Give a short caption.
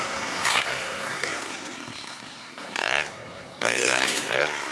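Dirt bike engines revving up and down in a string of short clips, the pitch rising and falling with each twist of the throttle.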